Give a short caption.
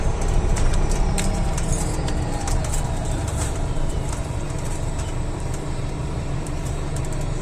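Cabin of an Alexander Dennis Enviro 350H hybrid bus under way: a steady low drive rumble with a thin high whine that slowly falls in pitch, and scattered clicks and rattles.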